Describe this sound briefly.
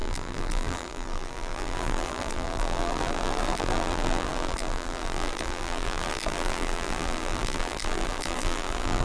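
Wind rushing and buffeting over the microphone while moving along a paved path, a loud, uneven rumble with sharp clicks now and then.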